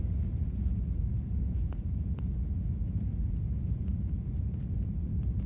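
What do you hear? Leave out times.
Boeing 777-300ER's GE90 jet engines heard from inside the cabin: a steady whine over a low rumble at low power.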